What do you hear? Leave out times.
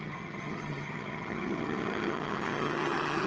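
A 2012 Volkswagen GTI (MK6) with a 2.0-litre turbocharged four-cylinder, a stage 2 tune, a catless 3-inch downpipe and a 2.5-inch AWE catback exhaust drives toward and past.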